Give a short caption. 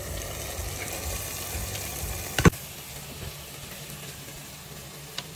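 Tomato masala sizzling in an aluminium pressure cooker while diced potatoes and moong dal are stirred in with a spoon.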